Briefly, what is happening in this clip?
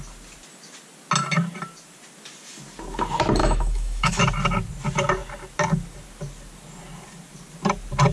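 Metal tools clicking and scraping against a BMW ZF five-speed gearbox's aluminium case.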